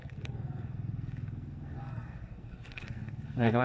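A low, steady engine-like hum, with a single faint click about half a second in and a brief spoken word near the end.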